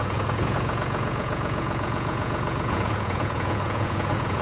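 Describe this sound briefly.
Tractor diesel engine idling steadily.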